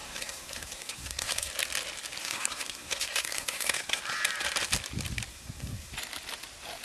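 Plastic bag crinkling and crackling as flour is shaken out of it into a large aluminium bowl, with a few low handling thumps. Crows caw in the middle.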